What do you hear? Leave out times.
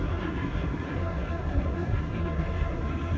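Train horn sounding a chord in the grade-crossing pattern, two long blasts, a short one and a long one, over the low rumble of the rail car running.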